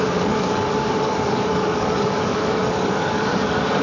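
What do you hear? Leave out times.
Tractor-drawn Case International hay header cutting alfalfa, with the cutter, reel and conditioner rolls under load. The machinery makes a loud, steady drone with a constant whine.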